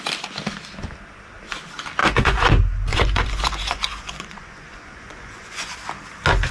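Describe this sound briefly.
Stiff clear plastic blister packs being picked up and handled, clicking and crackling in three bursts.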